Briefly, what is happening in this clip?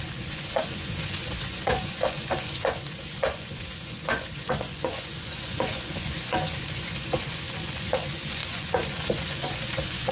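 Onions and garlic stir-frying in oil in a frying pan over high heat: a steady sizzle, broken by irregular sharp clacks as they are stirred in the pan.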